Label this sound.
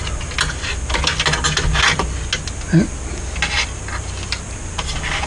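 handling noise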